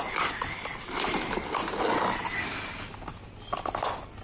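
Irregular clicks and knocks of hard plastic as a small plastic crawling baby-doll toy and its pink plastic cap are handled, with the sharpest knocks just after the start and about four seconds in.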